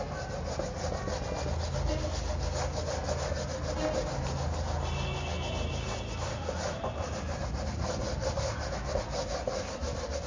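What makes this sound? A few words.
paper rubbing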